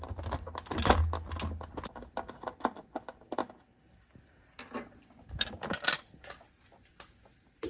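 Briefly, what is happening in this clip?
Small screwdriver turning screws out of a hard plastic display base, making quick, irregular clicks and small knocks.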